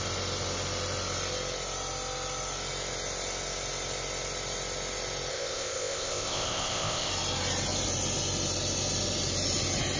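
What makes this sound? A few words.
spray gun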